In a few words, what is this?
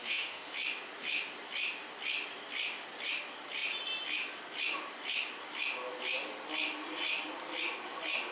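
katydid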